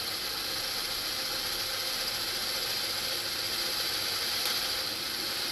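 Electric drill running at low speed, boring a hole through a fibreglass boat hull's gel coat; a steady whir with one sharp click about four and a half seconds in.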